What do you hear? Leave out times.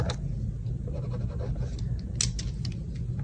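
Scratchy back-and-forth strokes of colouring on paper, over a low steady hum.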